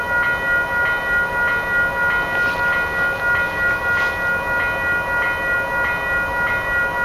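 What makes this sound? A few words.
crossing bell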